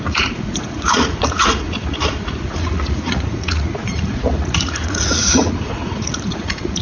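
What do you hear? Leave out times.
Close-miked crunching and chewing of crispy fried vegetable pakoras (gram-flour fritters), with irregular sharp crunches between stretches of softer chewing.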